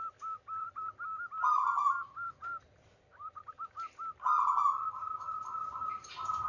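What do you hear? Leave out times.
Zebra dove (perkutut) cooing.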